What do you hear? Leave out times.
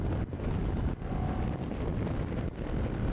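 Ducati Monster 696's air-cooled L-twin engine accelerating away through the gears.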